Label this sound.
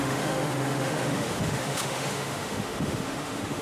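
boat engine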